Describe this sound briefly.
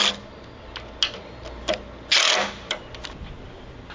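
Cordless drill driving screws into wood in short runs.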